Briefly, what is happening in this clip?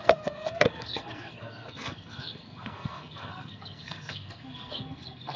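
Chickens clucking, with many short high chirps and scattered light knocks and clicks throughout.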